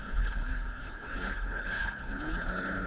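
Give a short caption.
Dirt bike engine being ridden hard.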